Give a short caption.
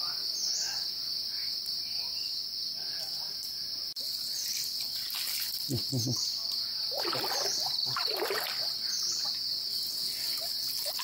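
Steady high-pitched insect chorus, like crickets, with water splashing and sloshing as someone wades and handles a cast net in a shallow stream.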